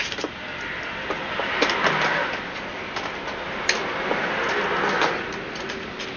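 Ratcheting screwdriver clicking in short runs as a screw is driven into a wooden table leg, with a soft rushing noise in between.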